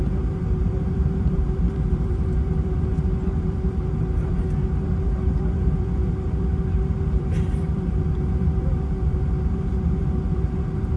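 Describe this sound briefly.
Airbus A319 cabin noise: its IAE V2500 jet engines running steadily, a deep, even rumble with a constant hum over it.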